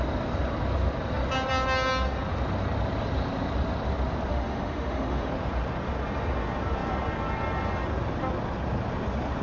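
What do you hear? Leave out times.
Heavy lorry tractor units running and pulling away past one after another.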